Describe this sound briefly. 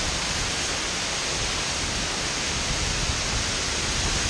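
Bâlea waterfall's torrent rushing down steep rock slabs at close range: a loud, steady, unbroken wash of falling water.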